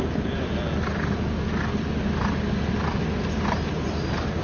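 Horse cantering on sand, with a dull beat about every two-thirds of half a second in time with its stride, over a steady low rumble.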